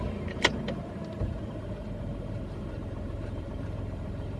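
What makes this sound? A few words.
car engine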